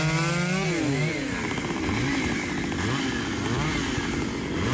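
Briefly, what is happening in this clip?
Two-stroke chainsaws running at full throttle while cutting through a log together, the engine pitch sagging and recovering again and again as the chains load in the wood.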